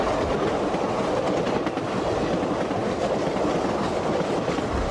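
Streamlined passenger cars rolling past at speed close by: a steady rush of steel wheels on the rails.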